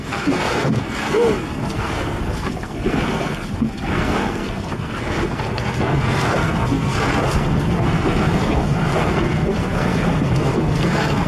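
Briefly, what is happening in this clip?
Water splashing and slapping against the hull of a small wooden Melonseed sailing skiff moving through chop, with wind buffeting the microphone.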